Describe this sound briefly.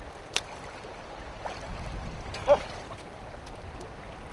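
Shallow river water running over a stony bed, a steady rush.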